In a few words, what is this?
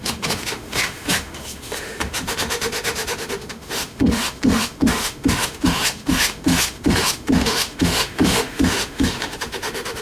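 sanding sponge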